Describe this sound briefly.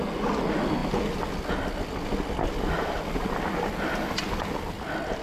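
Electric mountain bike riding down a dirt trail: tyres rumbling over the ground, the bike rattling and clicking over bumps, with wind buffeting the microphone.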